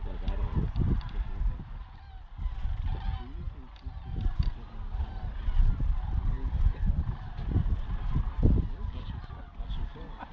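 A large flock of sandhill cranes calling, many overlapping rolling bugle calls at once. A low rumble on the microphone swells and fades under the calls and is often the loudest thing.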